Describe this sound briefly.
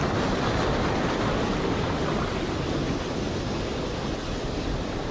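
Surf surging and washing over breakwater boulders.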